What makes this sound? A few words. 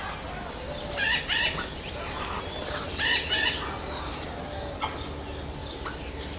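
bird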